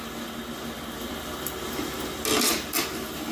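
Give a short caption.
Hot wax hissing and sizzling around a wooden hive lid in a dipping tank, its froth already settled.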